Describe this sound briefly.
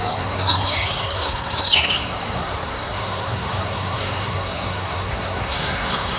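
Small songbirds calling and singing in short phrases at intervals.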